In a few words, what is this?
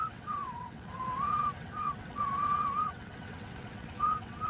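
whistling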